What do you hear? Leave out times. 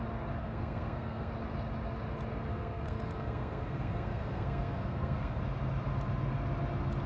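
CSX Tier 4 locomotive approaching, its diesel rumble building steadily.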